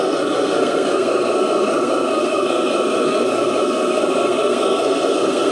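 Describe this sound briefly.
Simulated truck diesel engine running from the sound module of a radio-controlled MAN 8x8 model tipper truck, steady with slight rises and falls in pitch.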